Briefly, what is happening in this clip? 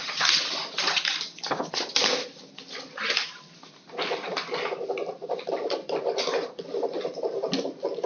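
Sheets of paper rustling and being shuffled on a table, with irregular small knocks and handling noises.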